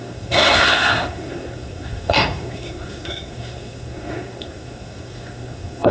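Ceramic plates handled on a wooden counter: a short scrape about half a second in, a sharp ringing clink a couple of seconds later, and a louder knock near the end as a plate is set down.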